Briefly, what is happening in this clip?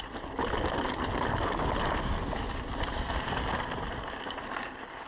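Mountain bike riding down a dry dirt singletrack: tyres rolling over loose dirt and gravel, with the bike rattling and sharp clicks now and then.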